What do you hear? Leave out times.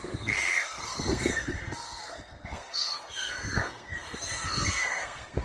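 A flock of black-headed gulls calling.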